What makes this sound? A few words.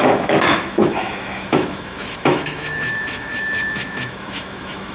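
brush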